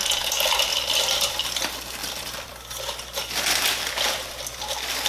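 Crinkly snack bag rustling as Flamin' Hot Cheetos are poured out, the crunchy snacks falling into the plastic bowl of a small food chopper with many small ticks and clicks.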